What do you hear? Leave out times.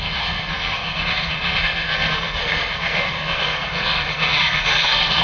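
South Australian Railways Rx-class 4-6-0 steam locomotive Rx224 working hard up a grade, its exhaust beats growing steadily louder as it approaches.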